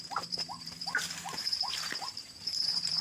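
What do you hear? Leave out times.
White-breasted waterhen call played as a lure.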